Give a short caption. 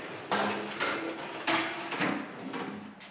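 Metal parts clanking and knocking.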